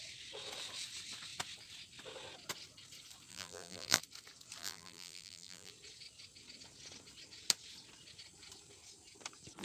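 Long knife chopping a peeled jackfruit into pieces: a few sharp knocks as the blade strikes through the fruit, the loudest about four seconds in, with light scraping and rustling between.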